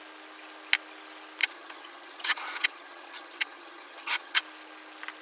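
Small paintbrush tapping and stroking on a stretched canvas: scattered short clicks and a few brief scratchy strokes, over a faint steady hum.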